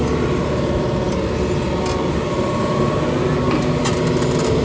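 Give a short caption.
Compact tracked excavator's diesel engine running steadily under working load, with the bucket scraping and dropping clay soil into a trench. A few sharp scrapes and knocks of the bucket stand out now and then.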